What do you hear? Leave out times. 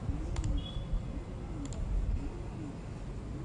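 Computer keyboard keystrokes.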